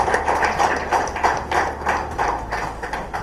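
Audience applauding: a dense, steady patter of hand claps.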